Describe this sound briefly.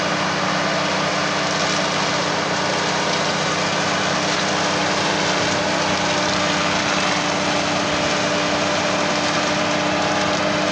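Tractor engine and a rear-mounted Midiforst 225 forestry mulcher, driven off the power take-off, running steadily as the mulcher cuts through tall grass.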